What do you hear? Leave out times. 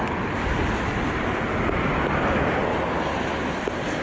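Gusty wind buffeting the microphone over the rumble of jet airliner engines on final approach in a strong crosswind.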